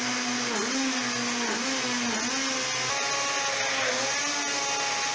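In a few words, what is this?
blender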